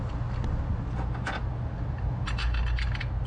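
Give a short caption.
Metal tools and hardware clinking and scraping during hand work on an engine's motor mount, in a few short bunches of light rattling clicks, over a steady low hum.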